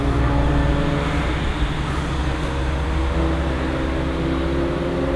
At the street. Two motorbikes and a car passing by.
Clervaux, Weizerstrooss, Verkehr
An der Straße. Zwei Motorräder und ein Auto fahren vorbei.
Clervaux, Weizerstrooss, trafic
Sur la route. Deux motos et une voiture qui passent.
Project - Klangraum Our - topographic field recordings, sound objects and social ambiences
Luxembourg, 2 August 2011